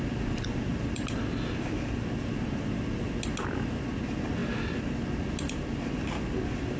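Four clicks of a computer pointer button, each a quick double tick of press and release, spaced one to two seconds apart over a low, steady room hum.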